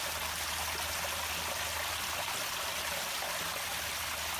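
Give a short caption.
Water running steadily down a flight of stone steps, spilling over each step edge.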